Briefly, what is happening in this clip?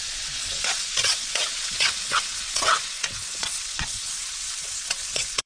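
Food frying with a steady sizzle, stirred with a utensil.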